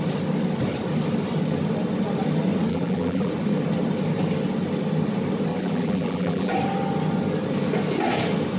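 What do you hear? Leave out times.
Steady low mechanical hum in a kitchen.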